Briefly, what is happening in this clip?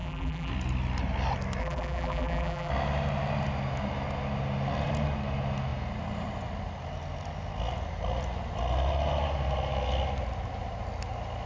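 Heavy diesel machinery running steadily with a low rumble.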